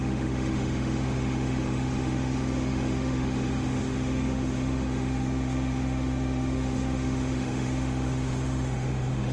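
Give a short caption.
Kubota LX2610 compact tractor's three-cylinder diesel engine running steadily while its front loader works gravel, a constant hum with no break.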